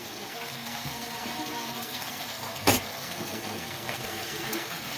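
Chopped vegetables frying in a steel wok on a gas stove, a steady sizzle, with one sharp click about three seconds in.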